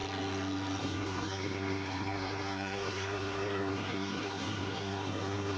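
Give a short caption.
Portable thermal fogging machine running with a loud, steady drone as it blows out a dense cloud of insecticide fog.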